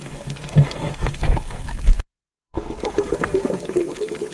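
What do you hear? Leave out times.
Muffled water sound picked up by a submerged camera: sloshing and bubbling with scattered clicks and faint wavering tones.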